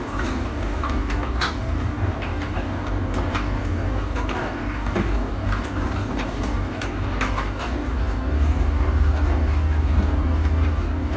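Scattered light clicks and knocks as parts of a pulse rifle replica are handled and fitted, a few sharper ones standing out, over a low steady hum.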